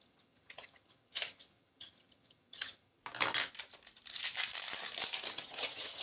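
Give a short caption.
Plastic packaging of a rolled diamond-painting canvas crinkling as it is handled. It starts as a few short crackles.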